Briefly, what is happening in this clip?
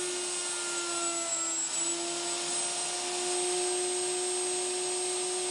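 Table-mounted electric router running steadily with a high whine, its pitch sagging briefly several times as the bit bites into the wood, cutting transverse decorative grooves across the edge of a pine shelf.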